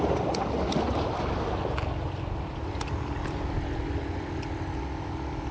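Steady mechanical hum of a small motor over a low rumble, with a few faint light clicks.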